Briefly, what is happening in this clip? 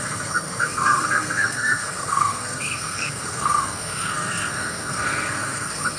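Outdoor rural ambience.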